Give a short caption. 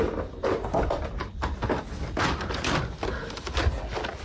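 A metal pencil tin being prised open and handled: a string of irregular clicks, taps and scrapes.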